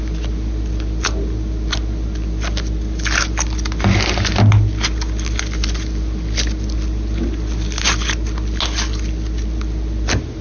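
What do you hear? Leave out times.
Thick glossy slime being peeled out of a plastic container and laid into a glass dish: irregular sticky crackles, squishes and sharp snaps.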